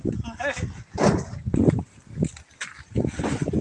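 Men's voices talking, with a few knocks and bumps as a heavy sack of corn is hoisted off a shoulder and set into a truck bed.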